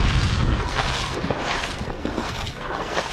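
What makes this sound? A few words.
water splashing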